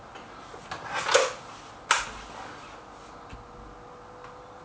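Break-barrel air rifle being cocked and reloaded between shots. A short rasping rush comes about a second in as the barrel is broken open, then a single sharp clack at about two seconds as the barrel is snapped shut.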